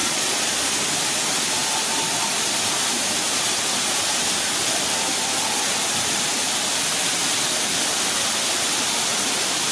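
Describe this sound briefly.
Steady rush of a waterfall pouring into a pool.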